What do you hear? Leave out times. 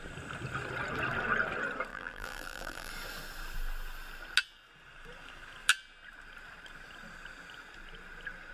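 Underwater sound heard through a GoPro dive housing.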